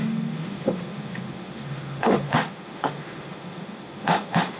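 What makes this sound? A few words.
hand tools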